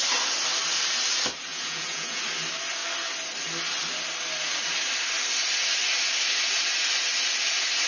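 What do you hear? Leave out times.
YesWelder CUT-55DS Pro plasma cutter torch on a CNC table cutting steel plate.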